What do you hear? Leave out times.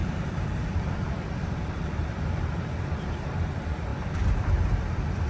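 Boeing 747-400 landing rollout heard from inside the cockpit.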